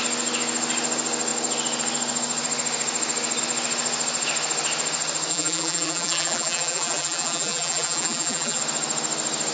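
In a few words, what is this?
owl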